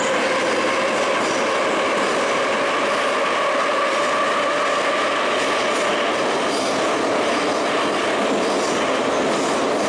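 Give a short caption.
Ezh3 metro car heard from inside while running between stations.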